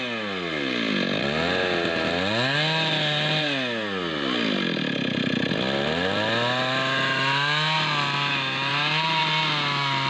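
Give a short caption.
Stihl two-stroke chainsaw ripping a log lengthwise into planks.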